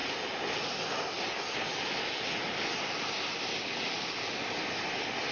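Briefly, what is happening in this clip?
Oxy-fuel torch flame hissing steadily while brazing a steel key strip.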